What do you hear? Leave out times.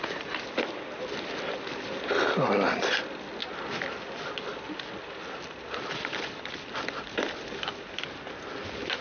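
Bicycle rolling over wet pavement and brick paving: steady tyre noise with frequent irregular rattling clicks.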